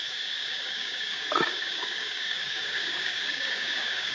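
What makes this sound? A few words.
insects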